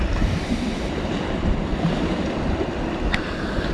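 Wind buffeting the microphone over a steady wash of sea surf, with one faint click about three seconds in.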